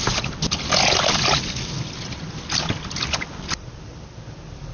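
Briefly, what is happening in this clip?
Water poured in a stream into a stainless steel pot of raw white rice.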